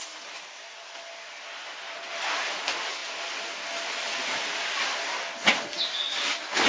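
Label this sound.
ambient noise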